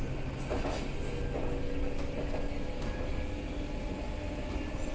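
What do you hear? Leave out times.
Meitetsu 6000 series electric commuter train running.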